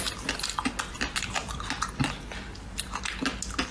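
Close-miked crunching and chewing of frozen ice, with many sharp, irregular crackles several times a second.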